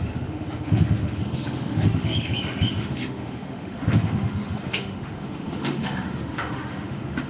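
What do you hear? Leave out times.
Caged Fischer's lovebird moving about.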